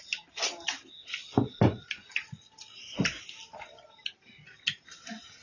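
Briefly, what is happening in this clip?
Close-miked eating sounds of people eating pork curry and rice by hand: scattered mouth clicks, lip smacks and chewing.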